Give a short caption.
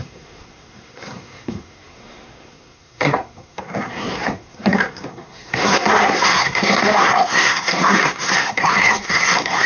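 A brass cartridge case being trimmed to length with a Lee case-trimmer cutter on a hand-cranked Lee Zip Trim. First come a few clicks of fitting the case and cutter.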